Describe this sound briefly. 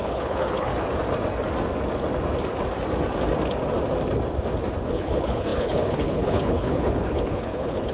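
Steady road noise growing louder.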